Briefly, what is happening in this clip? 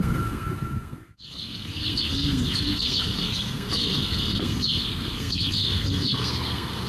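Small songbirds chirping and twittering again and again over a faint outdoor background.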